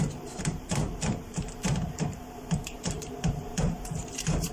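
Fingertips pressing and tapping the edges of a puff pastry sheet down against a metal baking tray: light, irregular taps and clicks, about two a second.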